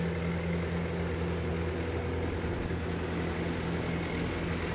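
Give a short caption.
Bobcat S590 skid steer's diesel engine running steadily.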